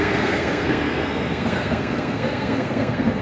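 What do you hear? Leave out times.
Amtrak train led by a Siemens SC-44 Charger diesel locomotive rolling past at close range, its wheels running on the rails in a loud, steady rolling noise.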